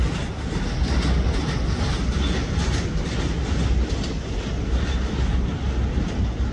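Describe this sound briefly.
MTA R211A subway train running on the rails.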